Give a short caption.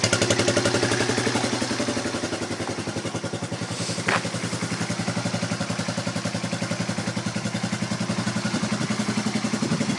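Honda ATV's single-cylinder engine idling steadily, with an even low putter.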